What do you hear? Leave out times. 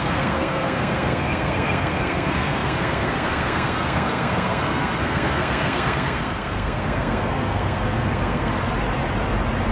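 Steady background rumble and hiss of distant road traffic, with no distinct events.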